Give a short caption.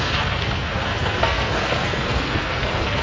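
Water rushing and splashing along the hull of a WindRider 16 trimaran under sail in choppy water, with wind buffeting the microphone.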